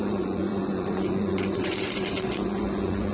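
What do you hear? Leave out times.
Industrial sewing machine running steadily with a constant hum as it stitches gold braid trim onto satin fabric.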